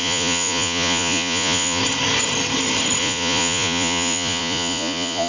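All-metal model DOHC four-cylinder engine running on its small electric drive motor: a steady mechanical whir with a high, wavering whine.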